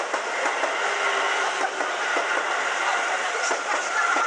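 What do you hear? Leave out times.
Keio Line electric commuter train passing close by at a level crossing, its wheels clacking over the rail joints in a run of irregular sharp clicks.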